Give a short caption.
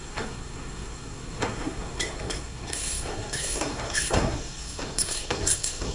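Socket ratchet clicking in short runs while tightening the nut that holds a riding mower's steering wheel on its shaft, after a few scattered knocks as the parts are handled.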